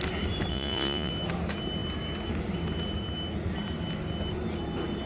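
Hyderabad Metro train heard from inside the carriage: a steady running rumble with a low hum, and a faint high tone that drops out and returns.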